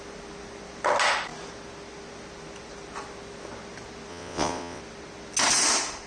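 Pneumatic brad nailer firing into wood three times in the last two seconds, each a sharp clack; the loudest, in the middle, trails a short burst of air hiss. A single knock comes about a second in.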